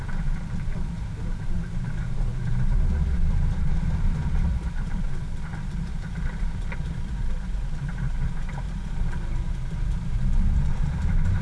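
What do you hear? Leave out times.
Off-road 4x4 vehicle driving slowly over a muddy, rutted track, heard from its bonnet.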